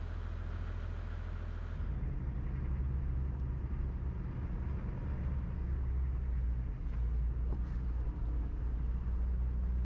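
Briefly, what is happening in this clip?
4WD vehicle driving on a wet gravel track, heard from inside the cab: the engine runs steadily under tyre and road noise.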